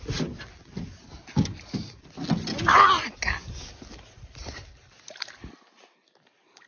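Footsteps thumping on the deck of a metal jon boat and then rustling through dry grass as a person steps ashore, with a louder burst of rustle about three seconds in; the sounds stop about five and a half seconds in.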